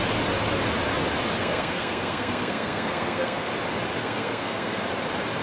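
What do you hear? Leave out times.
Steady rushing of a river below a bridge, an even hiss of flowing water.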